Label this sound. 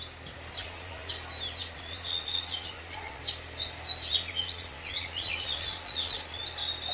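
bird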